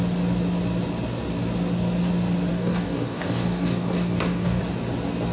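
Steady mechanical hum of kitchen equipment, with a few faint light clicks of a metal spoon against spice jars in the middle.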